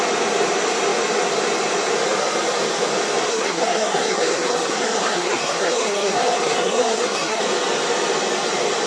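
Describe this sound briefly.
Handheld hair dryer running steadily, blowing hot air onto a vinyl decal to soften it so it stretches round a curved panel.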